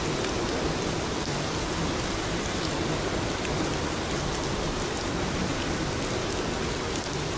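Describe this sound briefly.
Steady rain falling: an even hiss with scattered sharp drop ticks.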